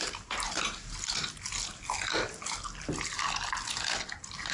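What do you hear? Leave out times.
Belgian Shepherd (Groenendael) dog eating wet raw meat and egg: chewing.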